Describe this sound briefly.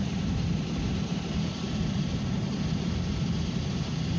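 Robinson R66 helicopter in flight, heard from inside the cabin: its Rolls-Royce RR300 turbine engine and rotors running with a steady, unchanging drone.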